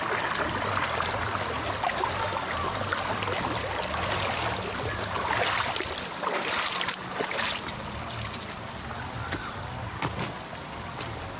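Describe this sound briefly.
Steady rush of creek water flowing over rocks.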